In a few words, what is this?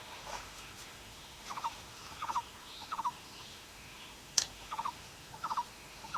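bird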